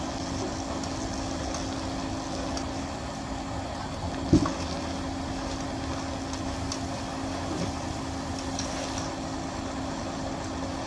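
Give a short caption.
Heavy rotator tow truck's diesel engine running steadily during a wreck recovery.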